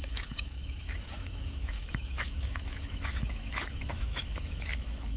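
Crickets chirping steadily at night, a continuous high trill, with scattered crunching steps and clicks of feet on dry stubble.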